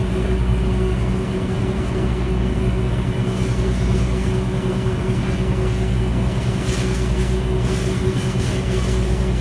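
Steady low electrical hum of commercial kitchen equipment, such as refrigeration or ventilation. A few faint paper rustles come about two-thirds of the way through as a sushi burrito is rolled up in its wrapping paper.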